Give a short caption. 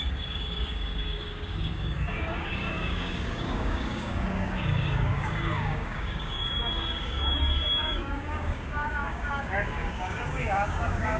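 Road traffic: engines of passing vehicles rumbling steadily.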